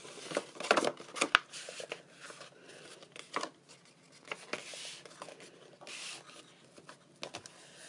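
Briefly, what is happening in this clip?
Thick designer series paper being folded along score lines and burnished.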